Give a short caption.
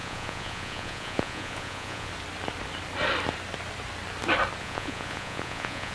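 Steady hiss and mains hum of an old film soundtrack, with scattered faint clicks.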